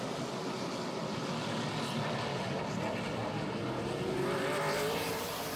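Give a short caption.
Super late model race cars racing in a pack around an oval track, their V8 engines running together in a dense, steady drone.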